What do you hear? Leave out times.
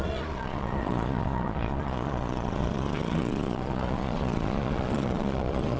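Busy street noise around a large group bike ride: indistinct voices of the crowd mixed with running vehicle engines and traffic.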